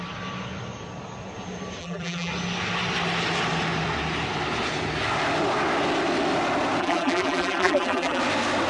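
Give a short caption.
ATR 72-600 turboprop's engines and propellers during landing: a steady drone with a high whine over a low hum, growing louder.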